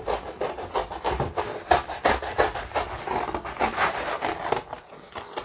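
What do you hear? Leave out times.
Scissors snipping through patterned designer paper in many short cuts, with the sheet rustling as it is handled.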